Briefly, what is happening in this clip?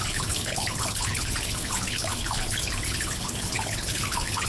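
Thick strawberry sauce being stirred with a wooden spoon in a stainless steel saucepan.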